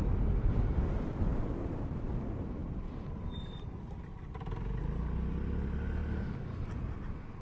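Motor scooter's engine running as it is ridden slowly, with a steady low rumble. The engine note climbs a little past the middle, then eases off.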